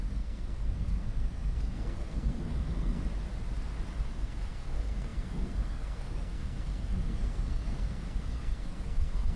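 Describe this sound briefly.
Thunderstorm: rain falling steadily, with low rumbles of thunder swelling and fading several times.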